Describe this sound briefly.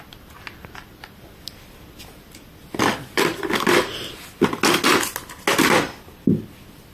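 Small plastic toy dishes, cups and utensils being handled.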